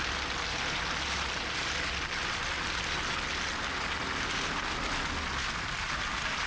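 Off-road 4x4 driving along a dirt track: a steady rushing of wind on the microphone over a low engine and tyre rumble.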